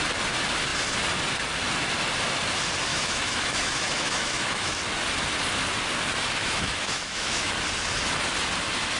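Steady outdoor city ambience: an even rushing hiss of wind and distant traffic, with no distinct events.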